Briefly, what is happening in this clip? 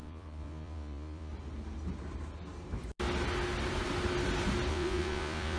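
Cabin running noise of a JR West 113 series electric train: a steady low rumble of wheels on rail.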